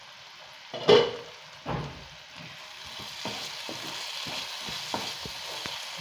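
A short clatter about half a second in, then thick tomato-onion masala sizzling in oil in a nonstick pan as a wooden spatula stirs and scrapes through it, the sizzle growing from about two and a half seconds in. The masala is cooked down, with the oil separating out on top.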